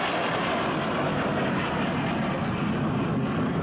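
Jet noise from an Aermacchi MB-339 PAN's Rolls-Royce Viper turbojet as the aircraft climbs away: a loud, steady rush that deepens about halfway through.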